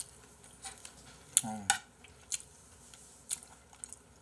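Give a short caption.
Mukbang eating sounds: chewing and a metal spoon clicking against the bowl as spicy seafood soup with rice (jjamppong-bap) is scooped up and eaten.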